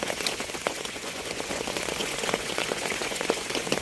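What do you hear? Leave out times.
Steady rain falling on a surface, a dense, even hiss of many small drop impacts, with no change in strength.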